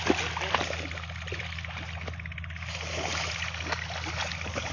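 Shallow muddy water sloshing and splashing in small, irregular bursts as hands grope through the mud and legs wade.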